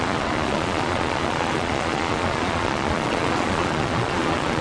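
Jordan River water running steadily past the bank, an even rushing sound.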